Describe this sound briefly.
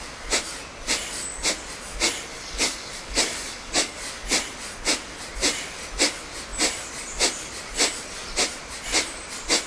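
Kapalabhati breathing.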